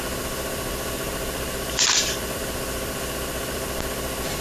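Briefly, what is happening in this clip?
Clicks at a computer.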